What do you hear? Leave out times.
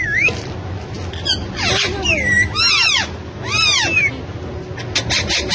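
Rose-ringed (Indian ringneck) parakeets calling and chattering: short shrill calls that bend up and down in pitch.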